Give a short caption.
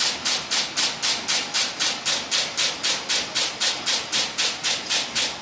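Flow-wrapping (pillow-pack) machine running.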